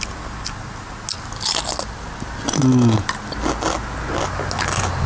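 Crisp fried danggit (dried rabbitfish) being bitten and chewed: a scattering of crunchy clicks, loudest about one and a half seconds in. About two and a half seconds in, the eater lets out a short hum that falls in pitch.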